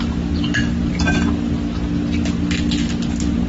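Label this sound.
crab shell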